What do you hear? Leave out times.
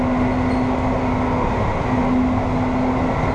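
Amtrak passenger train running at speed, heard from inside the rear vestibule: a steady, loud rumble and hiss of wheels on rail, with a low hum that swells a few times.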